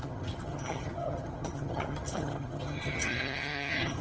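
A single fairly high-pitched moo from cattle near the end, lasting under a second. Before it, scattered faint knocks and one sharp knock a little after two seconds.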